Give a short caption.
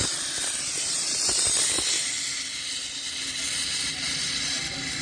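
Small steam locomotive venting steam low at the front, a loud hiss typical of open cylinder drain cocks.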